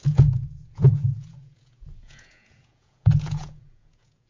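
Three loud, dull thumps against a desk from hands handling trading cards: two close together about half a second and half a second in, and a third about three seconds in.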